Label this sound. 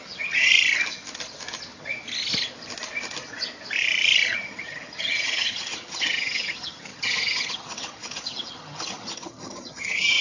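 spoonbill chick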